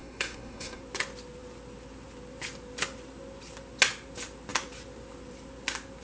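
A tarot deck being shuffled by hand: short, sharp card snaps at irregular intervals, the loudest about four seconds in, over a faint steady hum.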